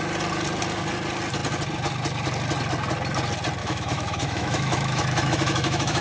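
IZh Planeta 3 motorcycle's single-cylinder two-stroke engine running as the bike rides along, getting louder about four and a half seconds in.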